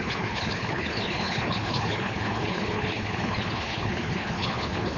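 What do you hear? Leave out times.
Low, steady rumble of an approaching CSX freight train's diesel locomotives, growing slightly louder. Birds chirp a few times over it.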